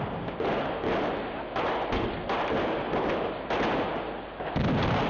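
Vedikkettu fireworks display: aerial shells going off in a rapid barrage of loud, overlapping bangs, about one or two a second, with rumble between them.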